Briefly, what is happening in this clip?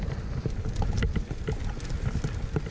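Mountain bike rolling fast along a dirt track: tyres crunching over the loose surface with rapid, scattered clicks and rattles from the bike, over a low rumble of wind buffeting the microphone.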